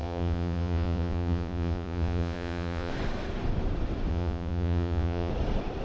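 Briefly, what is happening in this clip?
Steady wind noise on the microphone of a moving motorcycle, with the Bajaj Pulsar NS 200's engine and tyres running underneath at road speed.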